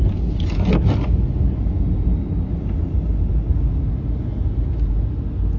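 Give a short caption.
Steady low rumble of a vehicle's engine and tyres, heard from inside the cab while driving a snowy road.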